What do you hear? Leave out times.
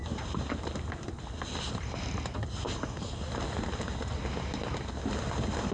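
Scattered soft ticks and rustles in dry hay bedding as bobwhite quail move and peck about.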